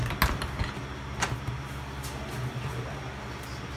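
Plastic seat cover of a golf cart being lifted open: a few sharp clicks and knocks, most of them in the first second and a half, over a steady low hum.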